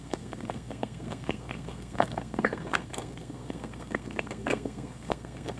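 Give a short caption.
Open-mouthed chewing of sticky Swedish candy, including black licorice: irregular smacking and clicking as the chewy sweets stick to the teeth.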